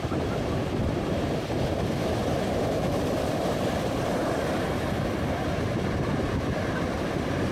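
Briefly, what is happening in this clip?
Rough surf: white-water waves breaking and washing up a sandy beach in a steady rush that swells and eases.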